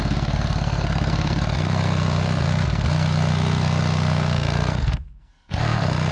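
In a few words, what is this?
power saw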